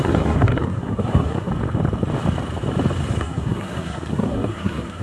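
Motorcycle engine running as the bike rides along, with wind buffeting the microphone.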